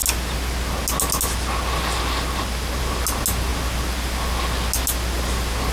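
Computer mouse button clicking: a single click, then a quick run of four, then two pairs of clicks, over near-silent room tone.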